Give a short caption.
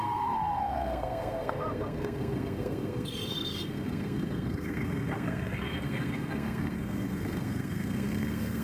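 Motorcycle and small pickup-truck engines running in a steady stream close by on a gravel road, their pitch wavering up and down as riders throttle.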